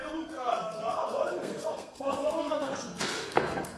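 Actors' voices speaking on stage, with a short noisy burst a little after three seconds in.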